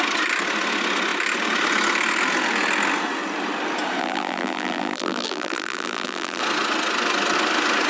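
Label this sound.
motor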